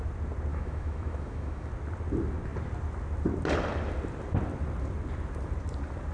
Fireworks and Gunfire, Houston, Texas - Hear comes 2013
Binaural: New Year's Eve in front of my house with my wife, good friend and a few neighbors. I whisper to my friend to watch the time before loosing some fireworks of our own, while the city erupts with explosions.
CA14 omnis > DR 100 MK2
TX, USA